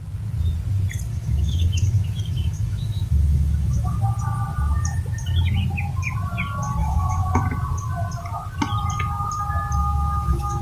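Several birds chirping and calling: many short high chirps mixed with longer whistled notes, over a steady low rumble. Two sharp clicks come about two-thirds of the way through.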